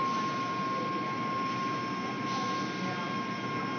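Automatic tunnel car wash running: steady machinery noise with a constant high whine, and the hiss of water spray swelling up briefly a couple of times.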